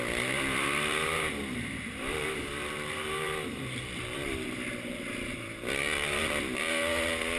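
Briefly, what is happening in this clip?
Kawasaki KLX110 mini dirt bike's four-stroke single-cylinder engine, heard from on the bike, revving up and down over and over as the rider opens and closes the throttle around a dirt track.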